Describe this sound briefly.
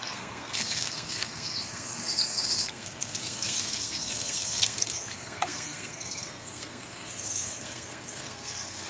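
Forest insects buzzing in waves, with occasional bird chirps.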